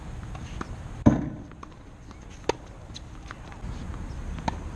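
A tennis ball struck hard about a second in, a sharp crack with a short ringing tail, followed by a few lighter ball taps and footsteps on the hard court.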